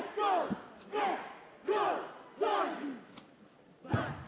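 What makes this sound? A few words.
cheerleaders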